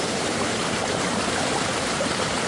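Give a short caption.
Small rocky stream running and splashing down a narrow stone channel, a steady rushing of water.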